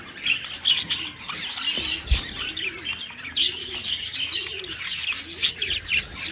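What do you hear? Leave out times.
A colony of budgerigars chattering and chirping continuously, many birds calling over one another in a dense, unbroken warble.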